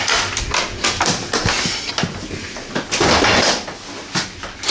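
Handling noise from a handheld camera while walking: irregular clicks and knocks with clothing and backpack rustling, and a louder rustle about three and a half seconds in.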